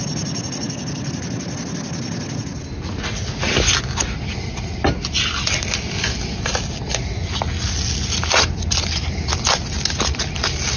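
Sandpaper rubbing back and forth on the wooden hatchet handle. About two and a half seconds in, blue painter's tape is peeled and torn off the steel hatchet head, a series of sharp rips and crackles, the loudest near the middle.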